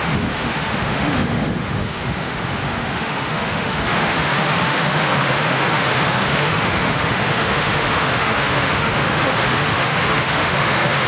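Floodwater rushing across a road and spilling over its edge in a steady roar of water, growing louder and brighter about four seconds in.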